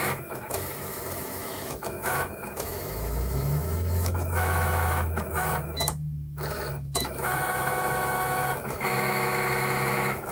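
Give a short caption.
Cricut Explore Air 2 cutting machine cutting cardstock: its motors whir in steady runs as the blade carriage and mat move, broken by a few short pauses.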